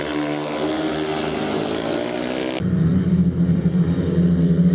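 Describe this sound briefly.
Speedway motorcycles' single-cylinder methanol engines racing, their pitch rising and falling through the bends.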